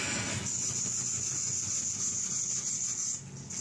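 Television soundtrack heard through the TV's speaker: a steady hiss with a low hum under it, dipping briefly near the end.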